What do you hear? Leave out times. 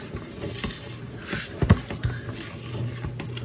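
A whisk and spoon stirring thick brownie batter in a mixing bowl.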